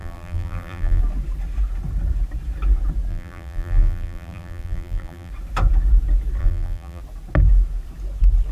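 Muffled low rumble of wind and water on a small fishing boat, dulled by a waterproof camera case, with sharp knocks on the boat: one about five and a half seconds in, a louder one near the end and a fainter one just after.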